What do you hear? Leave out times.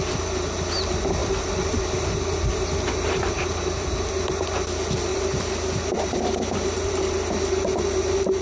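Hoofbeats of a ridden young Japanese Sport Horse moving over arena sand, heard as scattered soft thuds and ticks over a steady buzz.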